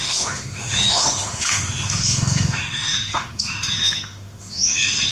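Outdoor ambience of high, short chirps that rise in pitch, repeating about once a second, over a low hum.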